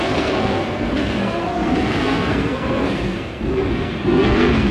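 Racing-car engines at a circuit: a steady rushing noise with engine notes that rise and fall in pitch as cars go by.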